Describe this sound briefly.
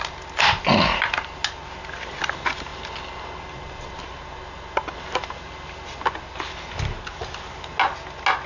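Silicone-sealed plastic case of a Vexilar 9Ah lithium battery being pried apart and its cell pack slid out.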